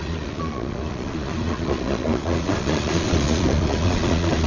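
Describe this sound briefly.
Canadian National freight train's covered hoppers and tank cars rolling past close by: a continuous low rumble with the clickety-clack of wheels over rail joints.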